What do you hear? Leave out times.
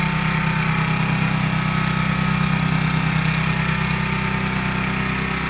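Walk-behind snowblower engine running steadily as the machine clears deep snow and throws it out of its chute.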